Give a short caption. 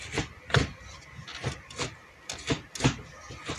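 Manual gear lever of a 2001 Honda Accord being shifted through the gears.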